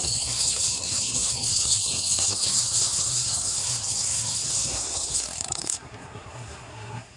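Outboard motor running steadily as the boat moves, with a hiss of wind and rushing water over it for most of the time. The engine note drops away sharply about seven seconds in, as the boat is throttled back.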